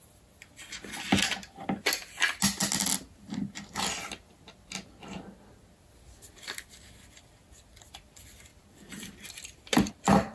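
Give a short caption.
Plastic housing and small parts of a Stanley hot glue gun being handled and taken apart on a workbench: scattered clicks, knocks and rattles, with a few louder clusters of clatter.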